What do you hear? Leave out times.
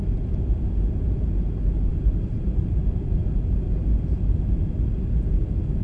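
Steady low rumble of engine and airflow noise inside the cabin of a Boeing 737 airliner descending on approach to land, with flaps extended.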